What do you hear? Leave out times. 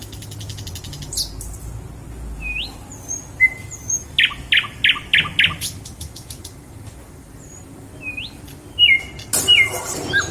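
Small birds chirping, with short rising and falling calls and rapid trills.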